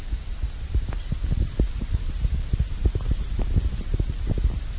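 Wind buffeting an open-air camera microphone: a steady low rumble broken by many irregular gusty bumps.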